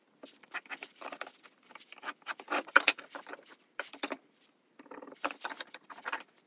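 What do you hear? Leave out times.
A pencil scraping lines along a plastic speed square onto wooden blocks, with the square and blocks being set down and shifted on a wooden workbench: short, irregular scrapes and light knocks with pauses between them.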